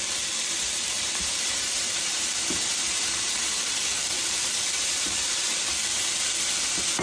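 Sliced bell peppers and red onion sizzling steadily in a hot frying pan on high heat, being tossed with tongs. Right at the end a quick run of sharp taps starts.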